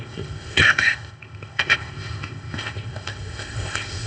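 Metal fork clinking and scraping on a ceramic dinner plate: a loud clink about a second in and two lighter ones near two seconds, over a steady low hum.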